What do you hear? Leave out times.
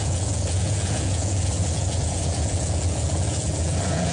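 Drag-race car engines idling at the starting line, a loud, steady low rumble with no revving or launch.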